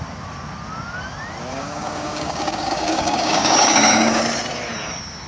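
Electric motor and propeller of a balsa RC biplane throttling up for takeoff, its whine rising in pitch. It grows louder to a peak about three and a half seconds in as the plane passes, then fades as it flies away.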